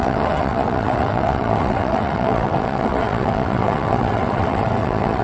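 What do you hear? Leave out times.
Narrow-gauge train rolling along on its rails behind a small diesel locomotive, a steady rumble and rattle of wheels and engine.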